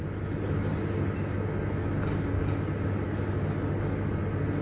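Steady low background hum with a faint hiss, even throughout, with no distinct clicks or knocks.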